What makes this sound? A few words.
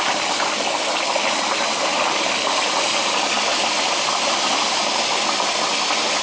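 water tap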